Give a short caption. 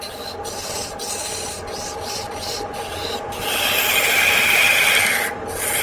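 A hand-held turning tool scraping and cutting a spinning wooden blank on a lathe, in rasping passages that come and go, over the steady hum of the lathe's electric motor.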